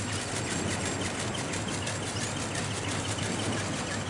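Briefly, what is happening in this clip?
Battery-powered flapping-wing ornithopter in flight.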